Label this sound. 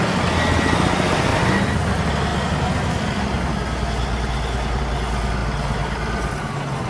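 wheel loader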